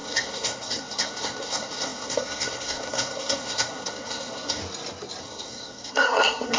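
Wire balloon whisk clicking steadily against the sides of an earthenware bowl, several strokes a second, as hot milk and cream are whisked into beaten eggs and sugar for a custard. From about two-thirds of the way in come a few louder metallic clanks with a short ring.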